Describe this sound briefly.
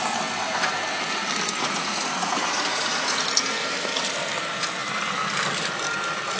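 Model layout machinery running: small electric motors of the model vehicles and trains whirring, with constant light clicking of gears and wheels.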